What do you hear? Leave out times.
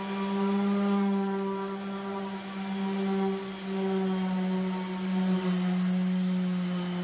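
Short rasping strokes of a hand scraper pulling softened finish off a cherry tabletop, one after another with brief gaps.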